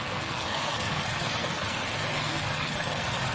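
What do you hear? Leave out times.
Small stream flowing, a steady water hiss.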